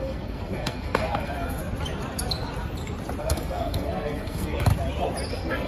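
Dodgeballs thudding on the hard court and off players in a handful of sharp impacts, the loudest about four and a half seconds in, with players calling out in between.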